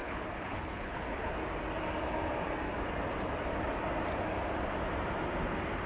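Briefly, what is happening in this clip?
Steady low rumble and hiss of a distant Boeing 747-400 taxiing on its jet engines, mixed with outdoor wind noise.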